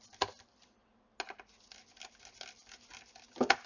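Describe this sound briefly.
Hands working on a laptop's underside during reassembly.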